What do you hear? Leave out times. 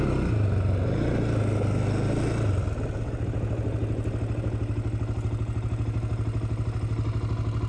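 Honda 400 sport quad's single-cylinder four-stroke engine running at low throttle while riding.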